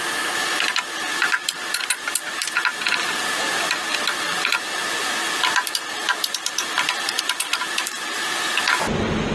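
Claw hammer tapping and knocking on an old cedar slab tabletop: a quick, irregular run of sharp clicks and taps. About a second before the end the sound changes to a low hum, and a heavy knock follows.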